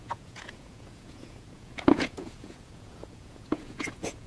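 Daiso titanium fork clicking and scraping against a plate as it cuts into a chocolate-glazed doughnut. A few light clicks, a louder cluster about two seconds in, and a few more near the end.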